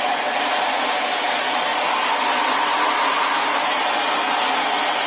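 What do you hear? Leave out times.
Steady, loud rush of steam hiss and machinery noise inside the cab of coal-fired steam locomotive Milwaukee Road 261, with a faint low hum underneath, unchanging throughout.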